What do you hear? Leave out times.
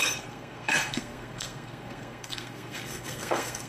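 Steak knife and fork clinking and scraping against a wooden board and a metal spoon as a steak is cut.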